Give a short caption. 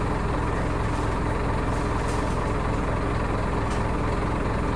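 Interior of a Scania CN270UB city bus on the move.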